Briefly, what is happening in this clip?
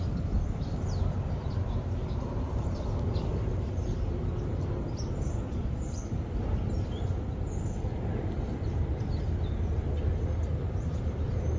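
Outdoor urban park ambience: a steady low rumble of city background noise.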